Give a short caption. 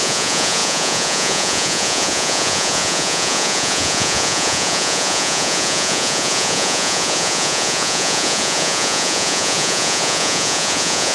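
Waterfall rushing steadily, a bright hiss of falling water.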